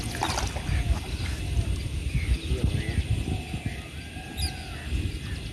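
Low, steady rumble of water and wind around a small outrigger canoe on a lake, with a few faint bird calls in the middle.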